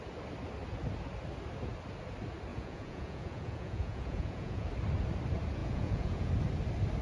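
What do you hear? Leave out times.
A waterfall and its cascading creek rushing loudly and steadily, the rushing strongest in the low end.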